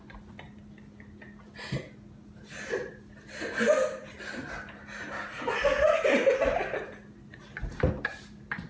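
People laughing and breathing hard, loudest in the middle, with a few light knocks and one heavy thump near the end.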